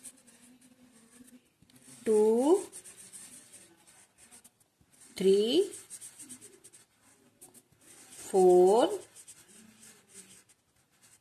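Felt-tip sketch pen rubbing and scratching on paper as circles are coloured in. A voice counts aloud between the strokes, one short number about every three seconds.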